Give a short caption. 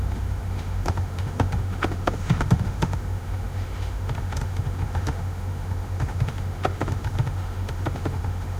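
Typing on a computer keyboard: irregular key clicks, over a steady low hum.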